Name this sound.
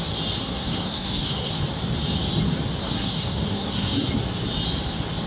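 crickets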